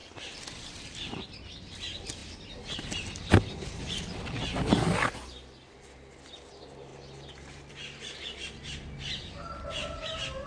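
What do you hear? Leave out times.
Birds chirping in many short high chirps.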